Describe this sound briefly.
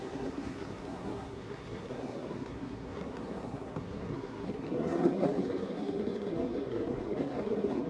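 Longboard wheels rolling over an asphalt path: a steady rough rumble mixed with wind on the microphone.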